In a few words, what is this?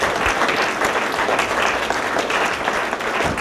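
applause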